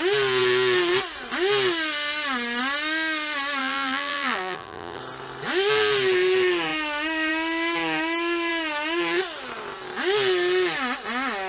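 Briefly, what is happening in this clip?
Rental two-stroke chainsaw revving up in about six bursts and dropping back to idle between them, its pitch sagging and wavering in the longer bursts as it saws into a tree stump and its roots.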